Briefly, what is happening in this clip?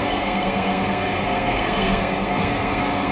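Steady electrical hum of a running flex-cable bonding machine.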